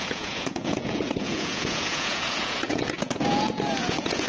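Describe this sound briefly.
A fireworks display going off: a rapid, nearly continuous series of sharp bangs and crackles, with people's voices underneath.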